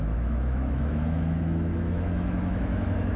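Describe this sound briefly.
Duramax diesel pickup engine idling.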